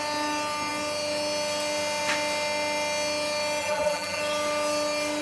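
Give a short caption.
Challenger pet pack baler's motor running with a steady, even whine.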